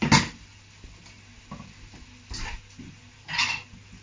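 Kitchen clatter of utensils and dishes being handled: one clear clatter just after the start, then a few softer knocks and scrapes, over a steady low hum.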